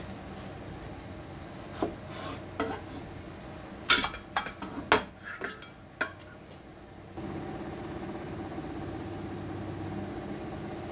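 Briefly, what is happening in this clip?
Kitchen prep: scattered clinks and knocks of stainless steel cups and a kitchen knife on a plastic cutting board while a navel orange is sliced into rounds, over a steady low hum.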